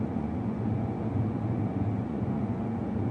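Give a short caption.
Steady machine drone with a low hum and a thin high whine, unchanging in level.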